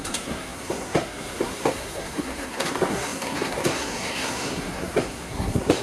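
Wheels of a moving Indian Railways passenger coach running on the track, heard at an open coach door: a steady rumble with sharp clacks and knocks at uneven intervals as the wheels pass over rail joints.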